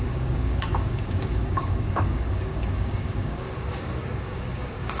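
Light, scattered clicks and taps from a ceramic bowl and a plastic butter tub being handled while cooking, over a low steady hum. A couple of sharper clicks come near the end.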